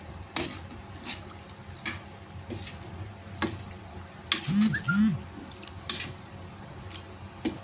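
Metal ladle stirring chicken pieces in coconut-milk curry in an aluminium pot: light clinks and scrapes against the pot about once a second. The loudest is a short scraping stir near the middle, with two brief low voice-like sounds.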